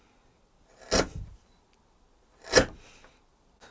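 Two short strokes of a hand chisel paring the saw fuzz off a softwood tenon's shoulder, one about a second in and another near the three-second mark.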